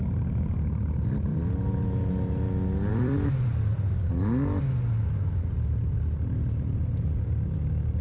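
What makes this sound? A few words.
race car engine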